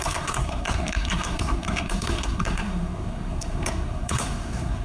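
Typing on a computer keyboard: a quick run of keystrokes for about three seconds, then a few separate key presses near the end.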